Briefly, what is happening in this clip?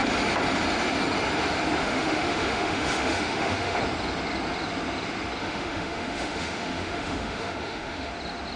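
ED76 electric locomotive running light past at low speed.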